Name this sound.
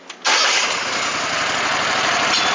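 sawmill engine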